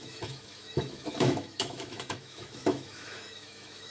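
A few sharp knocks and clicks from hands handling an open microwave oven, the loudest about one and a half seconds in.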